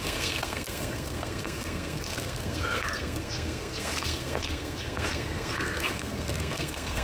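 Hands squishing and working a thick wet spice paste in a metal tray, giving scattered short wet clicks and smacks. A bird calls briefly about three seconds in.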